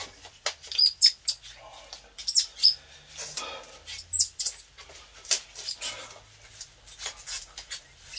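Strained breathing and grunting from a man bending a pre-kinked 6-inch grade 8.8 steel bolt by hand, starting with a forceful exhale, with scattered sharp clicks and short high squeaks from the effort and the hand wraps.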